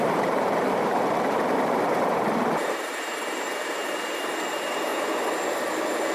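MH-53E Sea Dragon helicopter running on the ground with its rotors turning: a steady, dense rush of rotor and turbine noise. About two and a half seconds in it changes to the sound inside the cockpit, somewhat quieter and with steady high-pitched turbine whines.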